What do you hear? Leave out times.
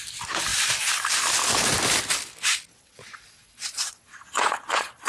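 Hands working wet mud-and-earthworm fishing bait in a steel bowl, with a plastic bag being handled.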